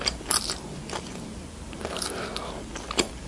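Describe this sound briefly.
Close-miked chewing: many wet clicks and smacks of a mouth chewing food.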